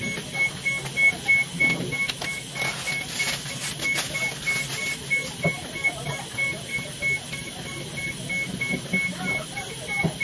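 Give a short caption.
Hospital bedside medical equipment alarm beeping: a steady string of short, high, evenly spaced beeps, with faint handling rustles as someone works at the IV pole.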